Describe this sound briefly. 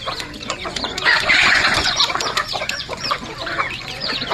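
A flock of native chickens clucking while they feed.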